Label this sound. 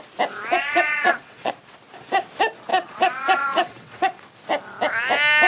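hen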